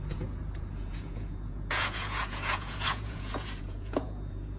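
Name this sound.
spatula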